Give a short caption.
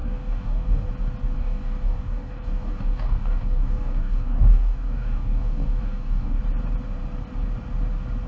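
2006 Jeep Wrangler Unlimited's 4.0-litre straight-six running with a steady low rumble while the Jeep sits still.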